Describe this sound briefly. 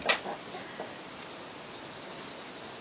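Prismacolor colored pencil scratching faintly across card as it shades in colour, in two long spells of strokes, with a few sharp ticks in between.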